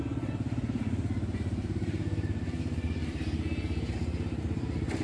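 A small motorbike engine running close by, with a fast, even putter.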